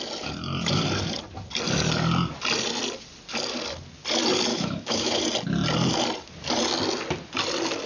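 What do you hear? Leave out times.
Hand-milking a cow.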